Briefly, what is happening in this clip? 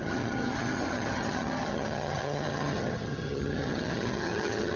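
Corded electric drill boring into a wall in several bursts, the motor's pitch dipping and recovering as the bit bites.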